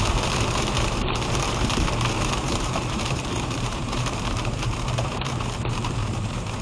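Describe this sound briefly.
Steady road noise inside a car driving on a wet road in the rain: tyres hissing on the wet surface under a low hum, with a dense crackle of raindrops hitting the windshield.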